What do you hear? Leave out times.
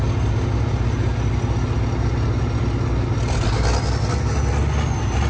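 Heavy truck's diesel engine running steadily on the road.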